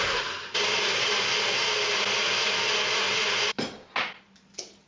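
Blender motor running steadily, puréeing tomato and vegetables for gazpacho, then cutting off suddenly after about three and a half seconds. A few sharp knocks follow as the blender jar is handled.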